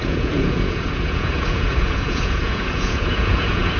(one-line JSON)
{"title": "Mexico - Elephant seals ...", "date": "2005-03-28 10:00:00", "description": "San Benitos Oeste Island ... Isla San Benito ... elephant seal mothers and pups loafing on rocky inlet ... handling noises and breaks ... Telinga ProDAT 5 to Sony Minidisk ... sunny warm clear morning ...", "latitude": "28.29", "longitude": "-115.54", "altitude": "11", "timezone": "America/Tijuana"}